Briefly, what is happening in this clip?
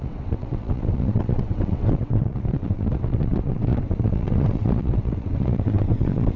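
Wind buffeting the microphone over the low rumble of a car driving along.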